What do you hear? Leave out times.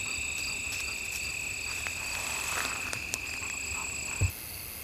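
Steady high-pitched chorus of crickets and other insects.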